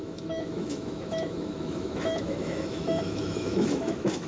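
Bedside heart monitor beeping at an even pace, a little faster than once a second, over a steady low rushing hum of ward machinery. A few light clicks or rustles sound near the end.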